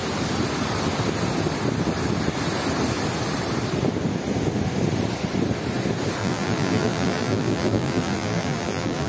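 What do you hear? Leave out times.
Rough sea surf breaking and washing over a rock seawall and breakwater, driven by a strong wind that also buffets the microphone.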